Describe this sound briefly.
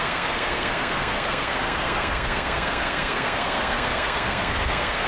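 Steady heavy rain.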